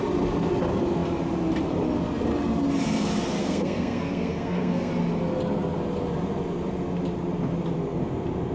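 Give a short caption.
MT54 traction motors of a 185 series electric train heard from inside the motor car, their whine falling steadily in pitch as the train slows, over wheel-on-rail running noise with occasional rail-joint clicks.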